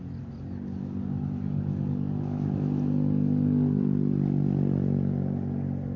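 A motor vehicle's engine passing by: a steady engine hum that grows louder up to about three and a half seconds in, then fades.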